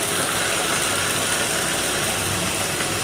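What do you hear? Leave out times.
Batter-coated nendran banana deep-frying in hot oil in an aluminium kadai: a steady sizzle of bubbling oil.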